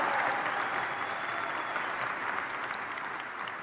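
Large audience applauding, slowly dying away.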